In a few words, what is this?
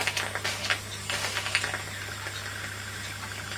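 toy steam engine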